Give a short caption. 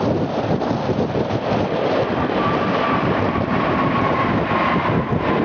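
Jet engines of a Boeing 777 airliner landing and rolling out, heard under heavy wind buffeting on the microphone.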